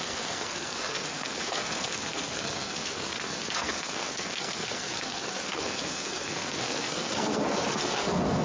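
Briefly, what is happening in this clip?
Rain falling steadily.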